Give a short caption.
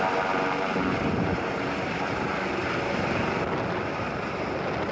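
AgustaWestland AW189 twin-turbine helicopter flying overhead just after lift-off: a loud, steady whine of turbines and beat of main rotor.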